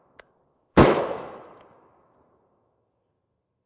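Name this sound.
rifle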